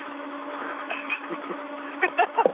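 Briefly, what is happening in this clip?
Open space-to-ground radio channel carrying a steady buzzing hum and hiss.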